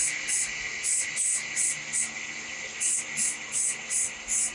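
Aerosol spray-paint can hissing in short, quick bursts, about three a second, with a short pause about two seconds in.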